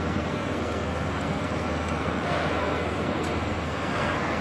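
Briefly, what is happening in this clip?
Borgonovo 800/ITI hot embossing machine running with a steady low hum and a rushing noise as the teak board feeds through.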